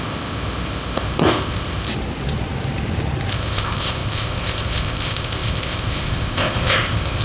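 Small handling sounds of a plastic stick tube: a sharp click as it is uncapped, faint ticks and rustles, then scissors snipping into the stick with a second sharp click near the end.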